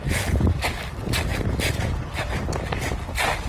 Soundscapes > Nature
Brisk walk in leaves a little wind
I recorded this on my iPhone 17 Pro Max or me walking through the leaves in my yard.
crunch, walking, wind